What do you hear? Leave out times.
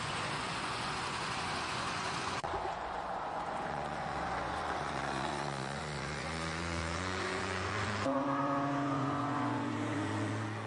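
Vehicles driving past one after another, engines running and accelerating, their pitch rising and falling as they pass. The sound changes abruptly several times as one vehicle gives way to the next. Among them are a lifted Ford Super Duty pickup, a touring motorcycle and a C8 Corvette.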